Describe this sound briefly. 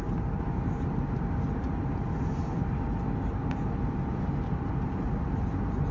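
Steady cabin noise of an Airbus A320 in flight, the engines and rushing air heard from inside the cabin.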